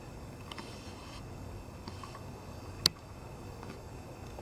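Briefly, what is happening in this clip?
Small plastic buttons and a hot glue gun being handled on a tabletop while buttons are glued onto a canvas: a few sharp clicks.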